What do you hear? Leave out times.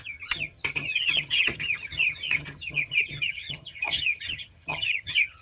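Young Aseel–Shamo cross chickens peeping continuously, many short, high, falling calls overlapping, with scattered sharp knocks.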